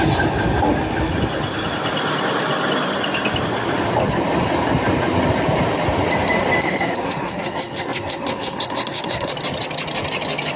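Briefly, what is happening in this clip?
Crankshaft-production machinery running in a factory: a steady mechanical noise with stretches of fast, even, rhythmic rattling.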